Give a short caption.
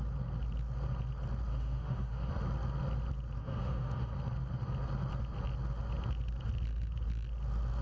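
Steady wind rush and road rumble on a bike-mounted camera riding at speed in a road-race peloton, a loud, unbroken low rumble with the hiss of tyres on asphalt.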